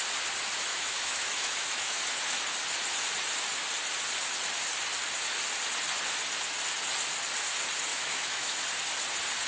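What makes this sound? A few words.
hiss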